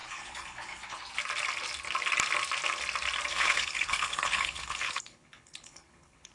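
Pancake batter sizzling in hot oil in a frying pan as it is ladled in. The hiss grows louder about one and a half seconds in and stops suddenly about five seconds in.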